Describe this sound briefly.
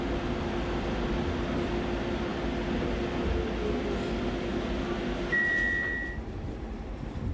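Docklands Light Railway car running: a steady low rumble with motor whines gliding down in pitch.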